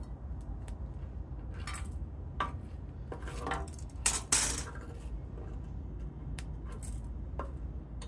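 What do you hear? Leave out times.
Metal tools scraping and prying IC chips off a RAM stick on a hot plate, the solder softened by the heat: irregular clicks and scrapes as the chips knock loose.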